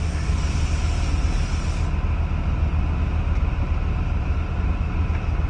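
Fishing boat's engine running steadily, a low hum, with a high hiss over it that cuts off about two seconds in.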